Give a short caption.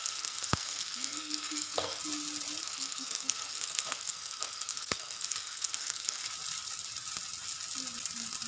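Oil sizzling under parottas frying on a flat nonstick tawa.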